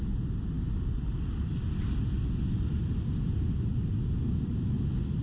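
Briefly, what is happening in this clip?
Wind buffeting the camera's microphone: a loud, steady low rumble.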